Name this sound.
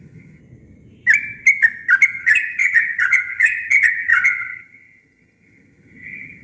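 bulbul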